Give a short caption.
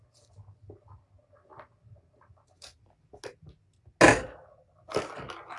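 Kittens batting at a plastic Tower of Tracks ball toy.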